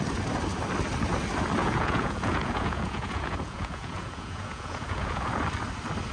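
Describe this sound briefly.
Wind rushing and buffeting over the microphone of a Honda Wave 110 motorcycle riding along a road, with the bike's engine and road noise underneath.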